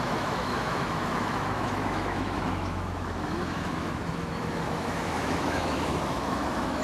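Steady outdoor din with a low rumble, like passing road traffic, and no separate firework bangs standing out.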